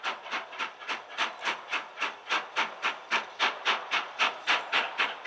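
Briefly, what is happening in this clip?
BR Standard Class 5 4-6-0 steam locomotive No. 73082 exhausting in a steady, rapid beat of chuffs with steam hiss, growing louder as it approaches from the tunnel mouth.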